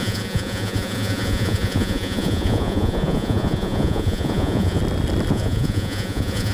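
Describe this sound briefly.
A multirotor drone's motors and propellers buzz steadily with a thin high whine.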